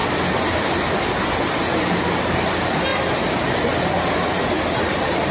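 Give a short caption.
Forklift engine running steadily, heard as an even mechanical drone with hiss.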